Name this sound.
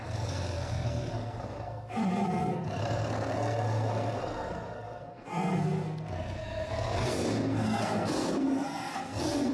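tiger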